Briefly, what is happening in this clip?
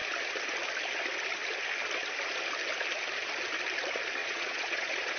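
A steady, unbroken rushing hiss, even in level throughout, with most of its energy in the upper-middle range and little low end.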